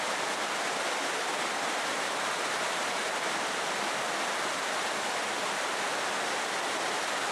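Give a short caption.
Whitewater rapids of a canoe slalom course rushing loudly and steadily.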